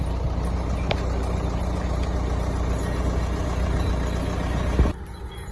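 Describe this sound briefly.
A steady low engine-like hum runs under background noise.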